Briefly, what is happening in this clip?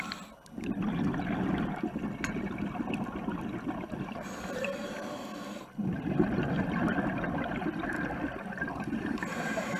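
Scuba regulator exhaust bubbling in long bursts as the diver breathes out.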